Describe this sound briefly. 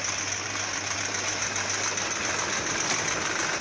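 Electric fruit-chopping mill running with a steady low hum, chopping strawberries tipped into its hopper.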